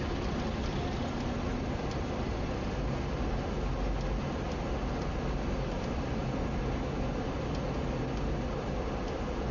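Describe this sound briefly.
A car driving, its engine and road noise heard from inside the cabin as a steady low rumble.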